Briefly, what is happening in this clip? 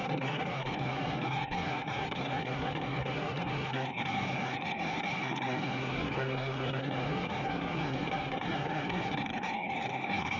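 Electric motor and propeller of a HobbyZone Super Cub RC plane in flight, heard close up from a camera mounted on the plane: a loud, steady whine over rushing air, its higher tone shifting slightly in pitch now and then.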